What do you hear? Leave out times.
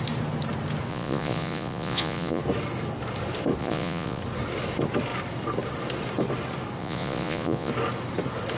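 Slime tire sealant being hand-pumped through a hose into a golf cart tire's valve stem.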